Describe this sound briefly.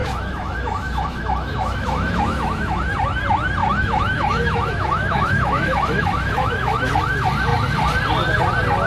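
Emergency-vehicle siren on a fast yelp.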